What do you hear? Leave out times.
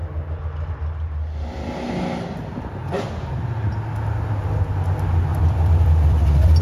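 The V8 engine of a 1979 Pontiac Firebird Trans Am running as the car is driven, with a deep, steady exhaust note.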